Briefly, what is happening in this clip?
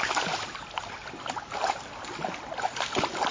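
A dog wading in shallow lake water, splashing and sloshing with its legs and muzzle: irregular splashes and drips over running water.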